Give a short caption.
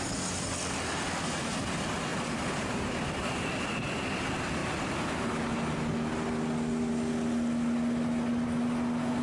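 Continuous road noise of a motorcycle ride through city traffic: an even rush of wind and tyre noise with the motorcycle engine running underneath.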